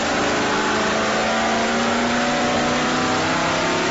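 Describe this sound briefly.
Twin-turbocharged 526 ci big-block V8 of a Pro Mod drag car running at a lumpy idle.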